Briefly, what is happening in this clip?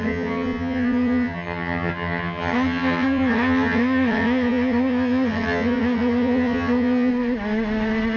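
Mobcross bike's small moped-based engine heard from on board, running hard at high revs at a fairly steady pitch. The pitch wavers down and back up as the throttle is eased and opened again.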